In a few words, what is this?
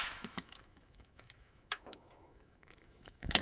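rifle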